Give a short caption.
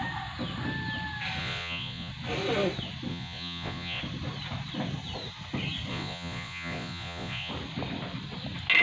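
Small birds chirping over and over, above the crackle of shellfish boiling in a covered pot.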